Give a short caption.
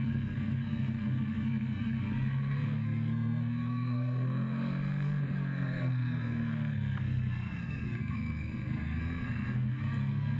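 Motorcycle engine heard close up from the rider's own bike, running loud and steady, its revs rising and dropping several times with throttle and gear changes as it picks up speed.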